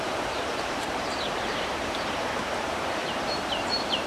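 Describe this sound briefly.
River water running over a gravel bed.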